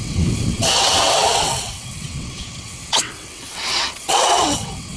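Forceful Sanchin breathing of a Goju-ryu karateka: a long, loud hissing exhale about a second in, then two shorter hissing breaths around four seconds, with a few short sharp smacks or sharp breaths in between and near the end.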